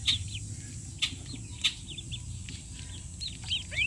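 A brood of Welsh Harlequin ducklings with a White Chinese gosling peeping: short, high, arched peeps, several each second, with a few sharp clicks among them.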